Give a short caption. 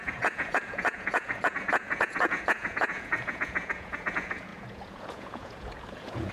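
Mallard duck calls blown to work ducks overhead.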